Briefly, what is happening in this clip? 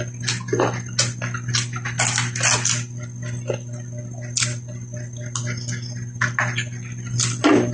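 Crunching and chewing of crispy fried fish eaten by hand with rice.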